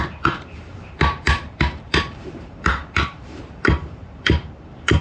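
Wooden-handled hammer tapping on the valve gear of a Honda K24A aluminium cylinder head, about a dozen sharp metallic taps, often in quick pairs, each with a short ring.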